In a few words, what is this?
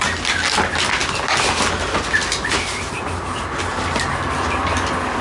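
paper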